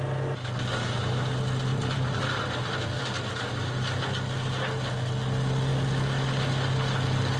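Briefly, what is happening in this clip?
Caterpillar 226 skid steer's diesel engine running steadily, driving a UEMME Scorpion 1600 front shredder whose rotor is mulching brush and grass.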